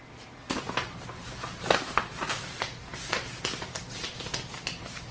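A microwave oven's keypad beeps once, a short high tone right at the start. Soft rustling with scattered light clicks follows.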